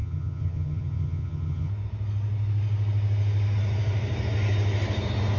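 Florida East Coast diesel locomotives approaching and arriving: a steady low engine drone that grows louder about two seconds in, with wheel and rail noise building as the lead unit draws level near the end.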